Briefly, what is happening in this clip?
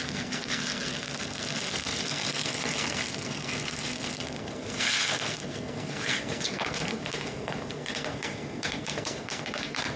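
Calcium chloride flakes being handled and sprinkled into a plastic tub of water.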